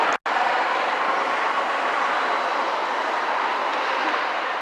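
Steady outdoor ambience of a busy harbour quay, an even rushing background noise without clear voices, which drops out for an instant just under half a second in.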